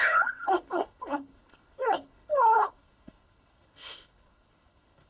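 African grey parrot vocalising: a run of short pitched calls whose pitch glides up and down over about three seconds, then one short breathy hiss about four seconds in.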